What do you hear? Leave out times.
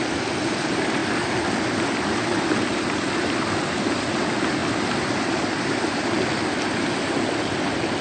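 Flash-flood runoff from heavy rain rushing fast and strongly down a rocky desert gully in small cascades, a steady sound of rushing water.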